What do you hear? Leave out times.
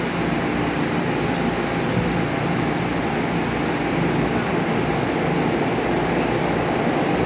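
Steady running hum and rumble of a light-rail train standing at an underground station platform with its doors open.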